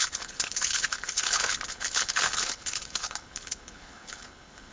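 A trading-card pack wrapper torn open and crinkled by hand: a quick run of sharp crackles that thins out and dies away about three seconds in.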